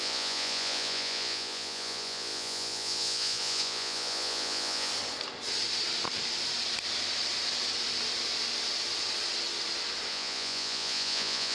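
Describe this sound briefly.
Aluminum melting furnace hissing steadily while molten metal is worked in its crucible, with a few brief knocks.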